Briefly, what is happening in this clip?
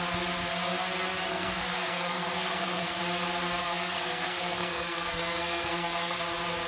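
DJI Phantom 3 Pro quadcopter hovering, its four brushless motors and propellers giving a loud, steady buzzing whine.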